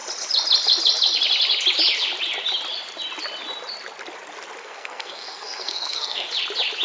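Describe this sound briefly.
Birds singing.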